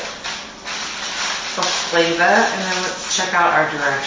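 Thin plastic packet crinkling as it is handled, followed by a person talking.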